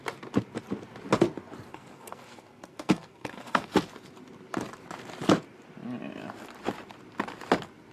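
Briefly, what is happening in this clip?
Sealed cardboard trading-card hobby boxes (Panini 2014 Prizm soccer) being shuffled around a tabletop by hand.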